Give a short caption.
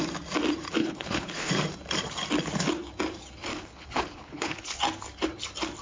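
Hard ice being bitten and crunched between the teeth, close up: a steady stream of sharp cracks and grinding crunches.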